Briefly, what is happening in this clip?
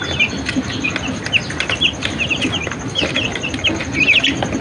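A group of young chicks peeping constantly in rapid, short, high cheeps, with scattered sharp clicks of beaks pecking grain from a plastic feeder tray.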